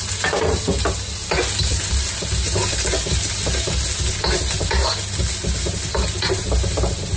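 Sliced onions sizzling in hot olive oil in a wok, stirred with a wooden spatula that scrapes and knocks against the pan about a dozen times at irregular intervals.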